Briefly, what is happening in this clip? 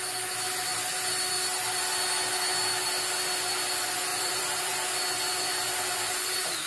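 DEWALT 20V MAX cordless drill boring a hole through a cabinet door for a handle pull.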